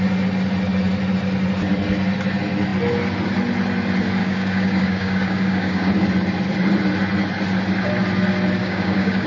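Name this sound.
washing machine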